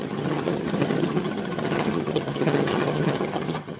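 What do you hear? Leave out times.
Cassava being ground.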